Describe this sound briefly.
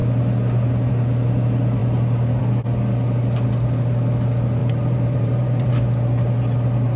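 Steady hum of an open refrigerated bottle vending machine's cooling unit, with a few light clicks as plastic bottles are loaded into its columns.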